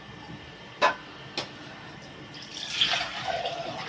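Warm milk poured from a pot into a plastic food-chopper bowl: two short knocks, then the pour runs for the last second and a half.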